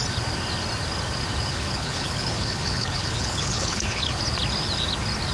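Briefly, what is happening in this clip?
Rural outdoor ambience: a steady high insect-like buzz.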